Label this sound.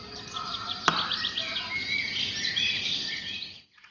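toy motor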